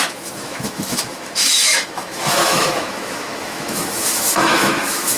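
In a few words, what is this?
wood handling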